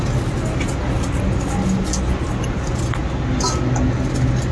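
Fingers raking through dry wheat flour and spices in a stainless steel bowl: faint scratchy rustling, with a light click about three seconds in, over a low steady hum.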